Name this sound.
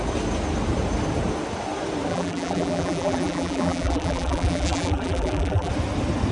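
street traffic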